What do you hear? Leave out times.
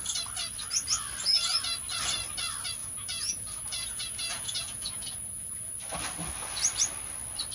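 Small aviary birds, finches and Bourke's parakeets, chirping: many short, high chirps scattered throughout.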